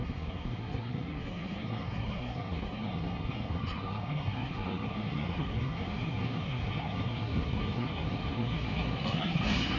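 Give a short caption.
Taiwan Railways EMU900 electric multiple unit pulling away from the platform: the whine of its electric traction drive rises in pitch as it accelerates, over a low rumble that grows louder.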